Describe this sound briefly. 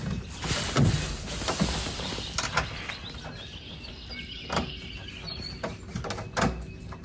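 Handling noise as a 6x9 speaker is fitted into a pickup truck's front door: scattered light clicks and knocks.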